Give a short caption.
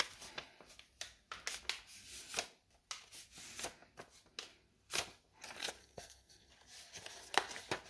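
A4 paper rustling and crackling in many short, irregular bursts as it is folded and creased by hand.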